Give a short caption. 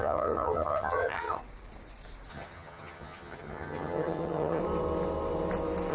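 A community choir of about thirty voices improvising a dense mass of unconventional, animal-like vocal sounds on a conductor's cues, rather than ordinary singing. It comes in four bursts with short quiet gaps, several of them cut off sharply. In the first and longest burst, a couple of steady held notes sound through the chatter.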